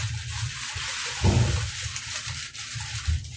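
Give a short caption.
Steady low hum under a hiss, with a few knocks and rustles from handling.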